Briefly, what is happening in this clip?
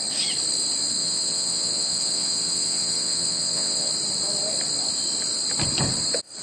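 A steady, high-pitched chorus of summer insects in tall grass.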